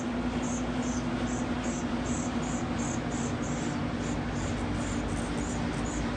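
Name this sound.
machine hum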